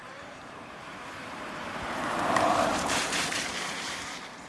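A vehicle driving past close by on the road, its noise swelling to a peak a little past halfway and then fading away.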